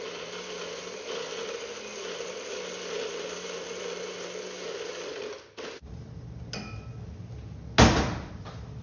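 Personal bullet-style blender running steadily while blending a fruit smoothie with ice, its motor cutting out after about six seconds. A sharp knock follows near the end as the cup is set down on the counter.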